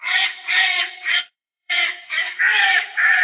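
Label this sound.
duck, horse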